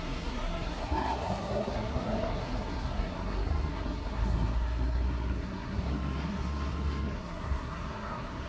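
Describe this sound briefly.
Brasília Metro train running.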